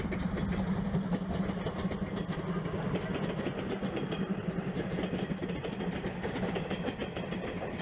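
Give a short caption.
Distant steam locomotive hauling passenger coaches past, running steadily with wheel clatter.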